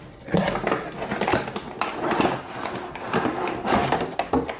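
Cardboard toy box and paper instruction sheet being handled: irregular rustling, crinkling and light knocks, several a second.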